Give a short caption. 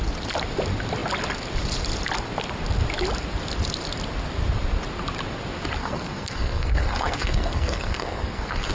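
Kayak paddle dipping gently into calm water: faint, irregular little splashes and drips off the blades.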